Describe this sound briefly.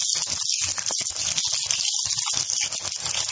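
Gram-flour-battered eggplant slices (baingan pakoras) deep-frying in hot oil in a kadhai, with a steady, crackling sizzle.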